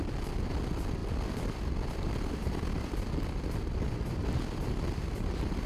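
Strong wind rushing and buffeting on a motorcycle-mounted camera's microphone while riding at highway speed, a steady loud rush with the motorcycle's running sound buried in it.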